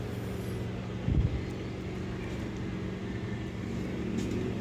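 Steady low background hum with a few faint steady tones in it, broken by a single dull low thump about one and a half seconds in.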